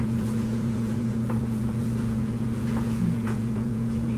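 A steady low mechanical hum with two constant tones, with a few faint soft clicks of eating.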